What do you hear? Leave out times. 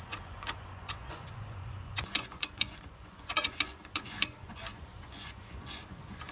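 Wrench and nuts on a brake master cylinder making scattered sharp metal clicks and clinks.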